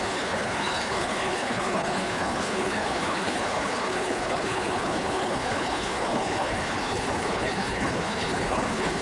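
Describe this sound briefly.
Double-stack container cars of a BNSF intermodal freight train passing at speed close by: a steady, loud wheel-on-rail noise with faint scattered clicks from the wheels and trucks.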